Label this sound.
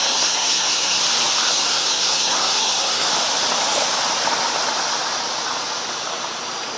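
insects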